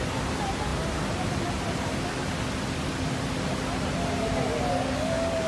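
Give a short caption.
Water fountain jets spraying and splashing steadily into the basin: a dense, even rush of falling water, with a faint steady hum underneath.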